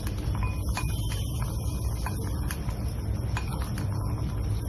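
Metal spoon stirring dry-roasted walnut halves with spice mix in a bowl: faint, scattered clicks and scrapes of the spoon and nuts against the bowl, over a steady low hum.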